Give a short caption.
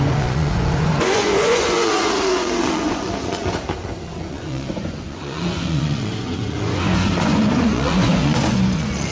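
Cars accelerating hard past one after another, their engines revving up and falling back through gear changes, loud.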